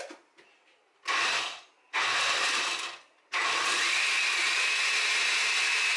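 Countertop blender pureeing strawberries with water: two short pulses, then the motor runs steadily from about three and a half seconds in.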